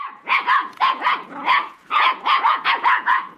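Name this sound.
puppy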